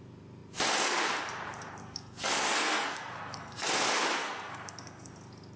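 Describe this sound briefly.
Half-scale Lakeside Machine miniature M1919A4 belt-fed machine gun firing .22LR on full auto.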